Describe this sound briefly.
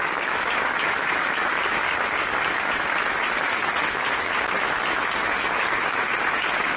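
A large audience applauding steadily.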